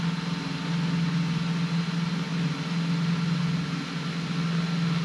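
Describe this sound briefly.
Beechcraft 35-B33 Debonair's six-cylinder piston engine and propeller droning steadily at climb power, heard inside the cabin with an even hiss over it.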